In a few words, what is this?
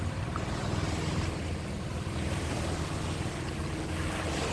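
waves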